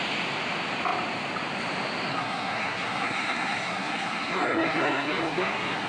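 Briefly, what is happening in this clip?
Traffic passing on a rain-wet street.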